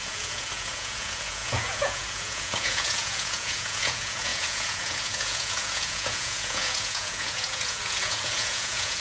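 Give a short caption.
Clams in their shells sizzling in hot oil with ginger and garlic in a nonstick wok, stirred with a wooden spatula, the shells clicking and clattering against each other and the pan throughout the steady sizzle.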